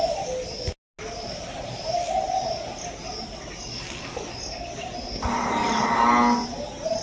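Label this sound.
animal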